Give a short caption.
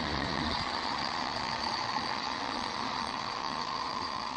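CrossCountry Class 170 Turbostar diesel multiple unit moving past.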